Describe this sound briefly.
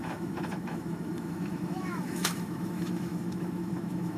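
Cabin noise of an Airbus A330-300 rolling along the runway after landing: a steady low hum of engines and airflow.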